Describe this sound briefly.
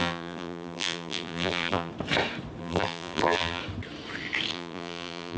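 Chef's knife cutting fruit and chopping cilantro on a plastic cutting board: irregular knocks of the blade on the board, with short scrapes and handling noises between.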